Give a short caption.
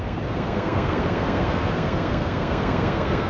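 Steady rush of river water flowing fast.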